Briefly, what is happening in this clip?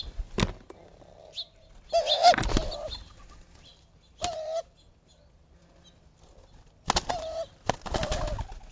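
Doves' wings flapping as they land on and take off from a hanging seed feeder, in several sudden bursts.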